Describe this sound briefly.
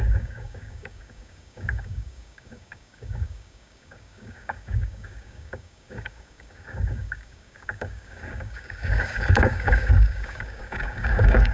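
Water slapping and splashing against a plastic fishing kayak's hull, with knocks on the boat and wind buffeting the microphone.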